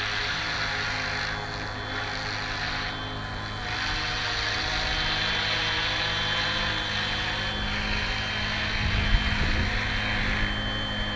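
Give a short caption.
Flywing FW450 electric RC helicopter flying overhead: the steady whine of its rotors and brushless motor, shifting slightly in pitch as it moves, over a steady low electrical hum.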